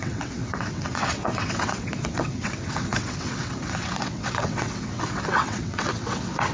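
Cardstock being folded by hand along its score lines: faint scattered paper crinkles and creasing rustles, with one sharp click near the end.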